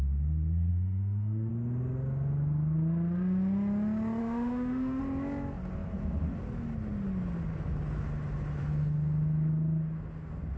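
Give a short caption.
Infiniti G35 coupe's 3.5-litre V6.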